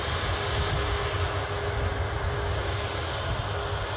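Boeing 737 MAX 8's CFM LEAP-1B turbofan engines running on the runway: a steady, even jet rumble with a thin constant hum.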